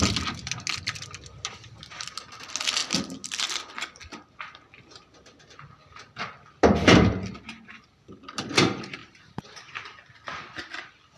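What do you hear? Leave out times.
A steel door's lock and lever handle being worked with a key: metallic clicks and rattles, mixed with the crinkling of the plastic protective film wrapped over the door.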